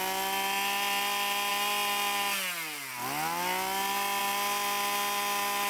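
A 26cc petrol brush cutter's engine on a test run, revved up and held at high revs. About two and a half seconds in it drops briefly and revs up again, then falls back toward idle near the end.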